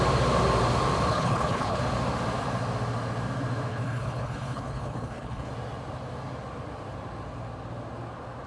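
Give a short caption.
New Jersey Transit PL42AC diesel locomotive, with its EMD 16-710 engine, pulling away after passing close by. Its low engine drone holds a steady pitch and fades evenly along with the wheel and rail noise as it recedes.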